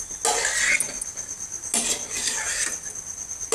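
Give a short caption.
Metal spoon scraping and clinking against a kadai as cashews frying in ghee are stirred and scooped out, with the ghee sizzling.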